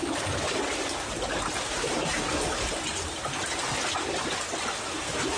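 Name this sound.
sea waves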